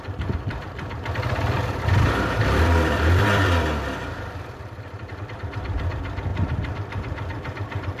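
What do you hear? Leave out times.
Freshly rebuilt Honda Unicorn single-cylinder motorcycle engine idling.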